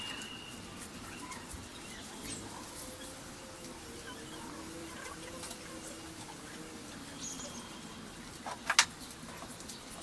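Dry palm-leaf strips rustling and crackling faintly as they are woven by hand, with faint bird calls in the background. A sharp double click about eight and a half seconds in is the loudest sound.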